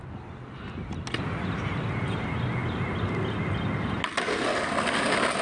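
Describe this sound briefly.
Skateboard wheels rolling, a steady rolling noise.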